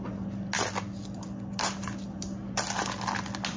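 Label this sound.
coins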